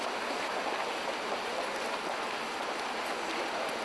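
Steady hissing outdoor ambience of a wet street, like light rain or water on the pavement, with no single sound standing out.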